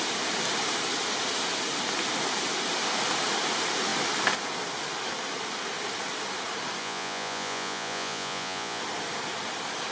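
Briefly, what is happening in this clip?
Steady rush of a fast-flowing river.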